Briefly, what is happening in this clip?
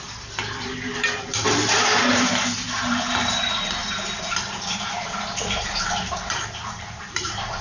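Gulab jamun frying in oil in a metal kadai, with a low sizzle, and a steel spoon turning them, making scattered clinks and scrapes against the pan.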